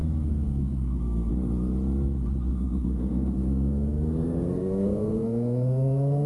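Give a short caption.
Kawasaki ZX-6R's inline-four engine under way.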